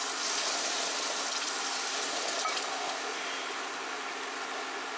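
Beef consommé sizzling and bubbling as it is poured into a hot flour roux in a skillet and stirred with a silicone spatula, the start of a pan gravy. The sizzle eases a little after about three seconds, and there is one light knock about two and a half seconds in.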